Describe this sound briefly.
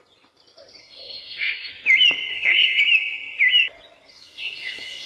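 An insect chirping in a steady, evenly pulsed high tone, with birds chirping over it and a low rumble underneath.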